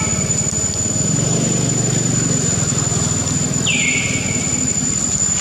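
A small engine running steadily, louder for a second or two around the middle, under a constant high insect drone. A short high call falls in pitch about four seconds in.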